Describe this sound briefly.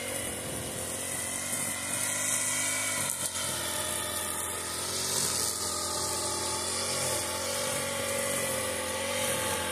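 Honda four-stroke petrol brush cutter running at working speed, cutting grass with its trimmer head.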